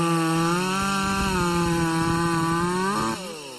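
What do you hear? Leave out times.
Ported Echo 43cc two-stroke chainsaw running at high revs under load as it cuts through hard beech.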